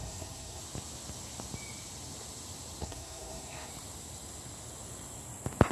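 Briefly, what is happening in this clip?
Insects droning steadily in the background.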